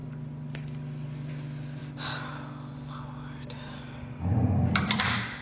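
Light clicks and handling sounds of raw chicken being cut up at a kitchen counter, over a steady low hum. Near the end comes a louder stretch of rustling and clattering.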